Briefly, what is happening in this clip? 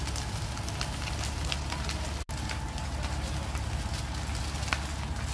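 A garage fire burning hard, crackling and popping over a steady low rumble.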